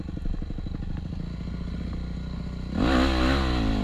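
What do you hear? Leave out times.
Yamaha YZ250F dirt bike engine revving hard under acceleration, its pitch climbing and falling several times as the gears change.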